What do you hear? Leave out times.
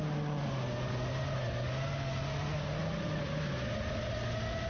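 Autocross race car engines running hard, the note repeatedly climbing and dropping as the cars rev and shift gears around the track.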